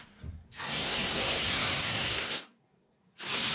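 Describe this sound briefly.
Kraken canned spray foam insulation fired through a foam applicator gun, hissing loudly in bursts that start and stop sharply as the trigger is pulled and released.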